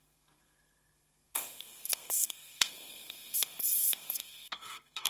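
TIG welding arc from an Arccaptain 200P welder, striking about a second in and burning with a steady hiss broken by sharp crackles, then breaking off near the end.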